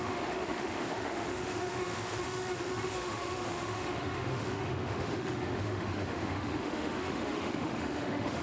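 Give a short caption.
Double-stack container cars of a freight train rolling steadily past: a continuous rumble of steel wheels on rail, with a thin, steady wheel squeal running over it.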